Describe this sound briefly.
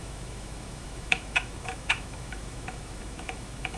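Light clicks and taps of glass noval vacuum tubes being pushed into their sockets on a metal amp chassis.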